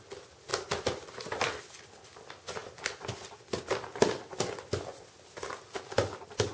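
Stiff kraft-paper envelope being handled: irregular rustling and crinkling of paper with scattered small taps and clicks.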